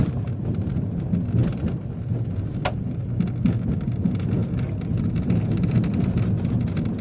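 Car driving on an unpaved dirt road, heard from inside the cabin: a steady low rumble of engine and tyres, with scattered clicks and knocks.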